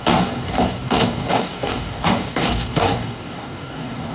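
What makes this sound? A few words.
spatula on pan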